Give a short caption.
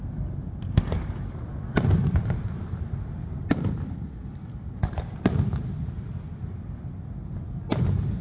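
Fireworks display.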